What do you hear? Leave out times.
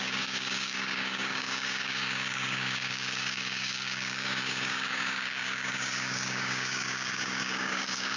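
John Deere 4010 gas tractor's six-cylinder engine running at a steady, nearly constant pitch under full load while it drags a weight-transfer sled, with a few brief dips in the drone.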